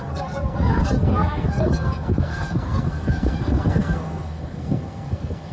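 A flock of Canada geese honking in flight overhead. Many short overlapping honks come thickest in the first few seconds and thin out near the end, over a steady low rumble.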